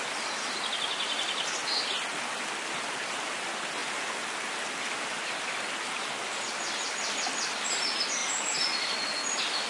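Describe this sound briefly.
Steady rush of a shallow stream running over rocks, with short high bird trills now and then.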